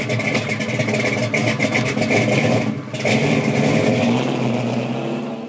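A car engine running and revving, loud, with a short break about three seconds in; it fades out near the end.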